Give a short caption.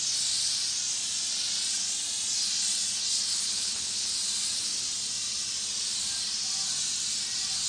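Self-serve car wash spray wand on the pre-soak setting, hissing steadily as it sprays pre-soak onto a car's paint and wheel.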